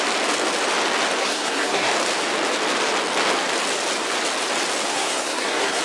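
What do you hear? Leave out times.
Steady rushing wind and road noise from a quad bike riding along an asphalt road, with no distinct engine note.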